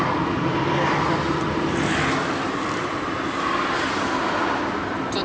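Road noise inside a moving car: a steady rumble of engine and tyres with a faint low hum, and traffic outside.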